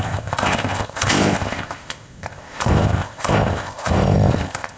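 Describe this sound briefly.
Stihl two-stroke chainsaw being pull-started.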